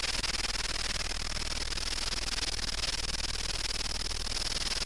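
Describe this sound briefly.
Helicopter in flight heard from inside the cabin.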